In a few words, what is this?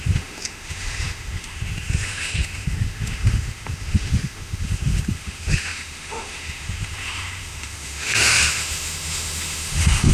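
waves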